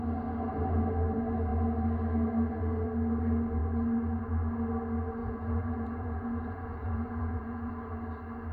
Athen, Piräus, Stadio - pedestrian bridge
metal pedestrian bridge from tram to metro station, steps
(Sony PCM D50, DIY contact mics)
Pireas, Greece, 8 April, 19:50